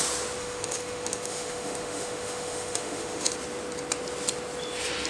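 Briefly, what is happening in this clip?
Aluminium plates of a handmade rubber band gun frame clicking and clinking as they are handled and fitted together.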